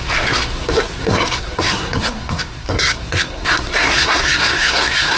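A cooking utensil stirring and scraping through a sizzling sauce in a pan, with many quick scrapes and knocks against the pan over a steady hiss.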